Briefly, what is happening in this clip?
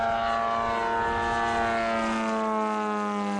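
Engine of a propeller-driven RC aerobatic model plane running in flight, its pitch rising and falling as it changes throttle through manoeuvres.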